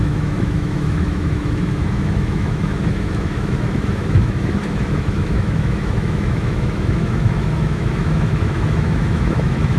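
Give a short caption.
Engine of a small aluminium motorboat running steadily under way, a loud continuous drone.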